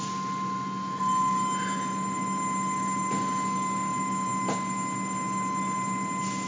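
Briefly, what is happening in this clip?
Automatic car wash machinery running, heard from inside the car: a steady whine over a low hum, with two short hissing bursts and a few sharp knocks.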